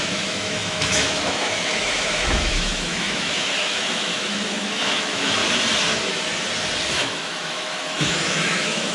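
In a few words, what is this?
vacuum cleaner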